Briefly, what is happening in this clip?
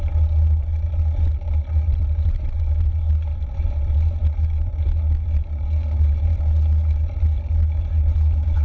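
Wind buffeting the microphone of a handlebar-mounted camera on a mountain bike riding a dirt trail: a steady low rumble.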